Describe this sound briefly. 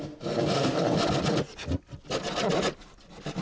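Japanese kataba handsaw cutting slots through two Valchromat panels clamped together, in rapid rasping strokes broken by a few brief pauses.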